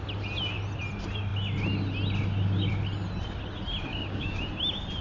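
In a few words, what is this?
birds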